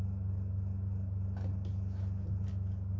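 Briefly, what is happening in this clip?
A steady low hum runs throughout.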